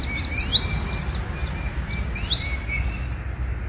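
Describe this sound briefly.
Small birds singing in short, repeated trills and chirps, one phrase after another, over a steady low rumble.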